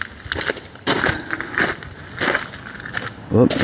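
Footsteps on gravel: a few scattered, irregular crunches.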